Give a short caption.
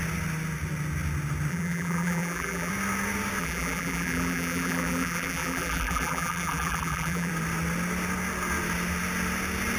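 Snowmobile engine running along the trail, its pitch rising and falling as it speeds up and eases off, over a steady hiss.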